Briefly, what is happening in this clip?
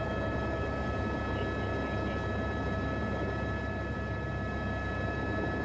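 Airbus AS350 A-Star helicopter heard from inside its cabin as it descends to land. The turbine engine and rotor make a loud, steady noise, with several steady high whines over a deep rumble.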